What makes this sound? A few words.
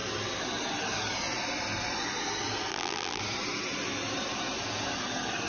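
hair dryer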